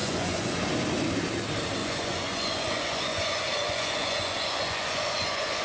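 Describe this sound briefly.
A freight train of container flatcars rolling past behind an EH500 electric locomotive: a loud, steady rumble and rattle of wheels on rail, with a thin high wheel squeal over it.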